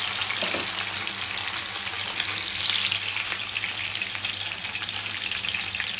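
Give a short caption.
Masala-coated pomfret fish sizzling and crackling steadily as it fries in hot oil in a pan.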